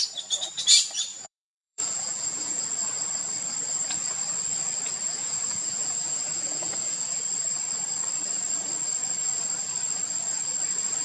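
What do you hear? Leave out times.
Steady high-pitched insect chorus, an unbroken trilling buzz from crickets or cicadas in the trees.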